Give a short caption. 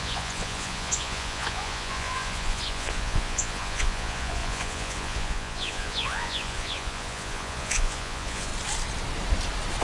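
Hand pruners snipping the stems of a potted plant, a few sharp clicks spread out, over faint bird chirps in the background.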